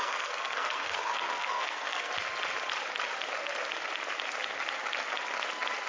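Theatre audience applauding steadily, a dense patter of hand claps with individual claps standing out.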